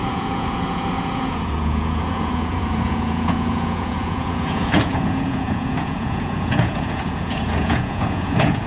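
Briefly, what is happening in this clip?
Hyundai 480LC-9S excavator's diesel engine running steadily under load, with a steady higher hydraulic whine above it as the bucket works through broken rock.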